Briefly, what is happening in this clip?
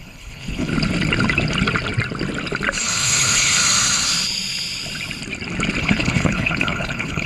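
Scuba diver breathing through a regulator underwater: short hissing inhalations alternate with longer bubbling exhalations, several breaths in a slow, even rhythm.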